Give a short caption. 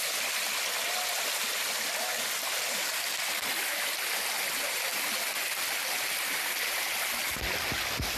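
Shallow stream running and splashing over rock slabs, a steady rush of water.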